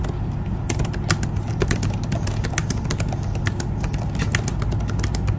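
Computer keyboard typing: a run of quick, irregular keystrokes, thickest from about half a second in.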